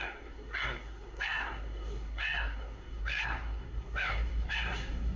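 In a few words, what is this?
dog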